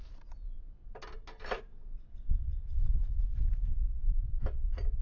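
Metal clinks and scrapes of hand tools and parts as a washer, nut and wrench are fitted onto the saw-blade shaft of a hemp harvester's cutting arm. About two and a half seconds in, a loud, uneven low rumble comes in and takes over, with a few sharp clicks near the end.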